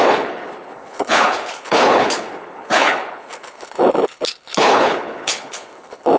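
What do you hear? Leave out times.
Rifle shots from a Swiss K11 straight-pull rifle in 7.5×55 Swiss, about ten sharp bangs, each trailing off in a long echo, several coming close together.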